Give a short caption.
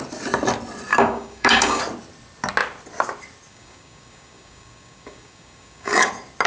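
Layout lines being scored and drawn along a try square on a wooden board.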